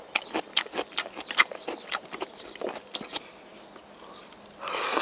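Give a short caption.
Close-up mouth sounds of a person eating.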